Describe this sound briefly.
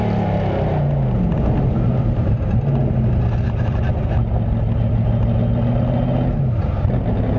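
Race car engine heard from inside the cockpit, running hard.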